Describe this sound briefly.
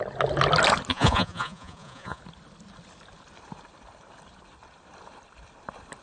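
Seawater sloshing and rushing over a surfboard-mounted action camera.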